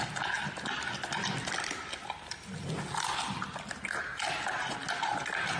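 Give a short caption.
Giant panda chewing a peeled bamboo shoot.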